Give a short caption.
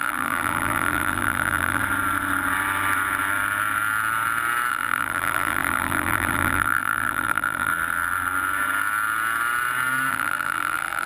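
TaG kart's 125cc two-stroke engine heard onboard, its pitch climbing as it accelerates and dropping each time the driver lifts for a corner, several times over.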